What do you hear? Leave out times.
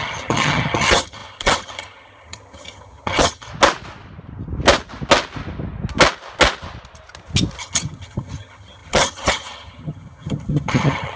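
A handgun fired in rapid strings through a practical-shooting stage, the shots mostly in quick pairs (two hits per target), with short gaps of rustling noise between strings as the shooter moves.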